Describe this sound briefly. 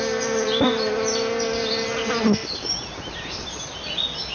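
A bee buzzing steadily in flight.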